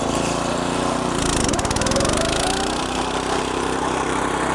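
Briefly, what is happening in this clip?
A walk-behind tractor's single-cylinder petrol engine running at raised revs, with a rotary mower attachment fitted.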